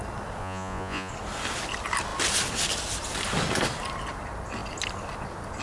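A person chewing crunchy snack food, with small scattered clicks and a cluster of crunching noises about one and a half to three and a half seconds in.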